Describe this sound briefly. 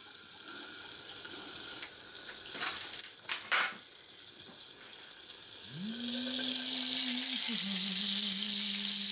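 Pack rat frying in grease in a cast-iron skillet.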